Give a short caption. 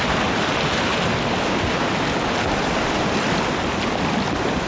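Loud, steady rush of whitewater rapids around a kayak, with low rumbling buffeting of water and wind on the camera microphone.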